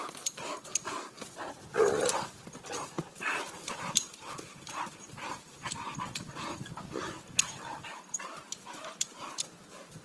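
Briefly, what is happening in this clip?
Two Irish Wolfhounds play-fighting: irregular bursts of dog noises and scuffling, with sharp clicks scattered through.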